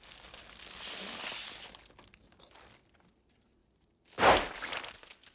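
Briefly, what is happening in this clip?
A paper airsick bag crinkling as it is handled.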